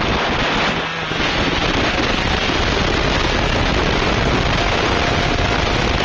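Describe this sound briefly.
125cc two-stroke racing kart engine running hard at speed, loud and heavily mixed with wind buffeting on the onboard microphone.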